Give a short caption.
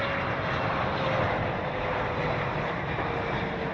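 Boeing 777 jet engines on final approach as the airliner passes low and close.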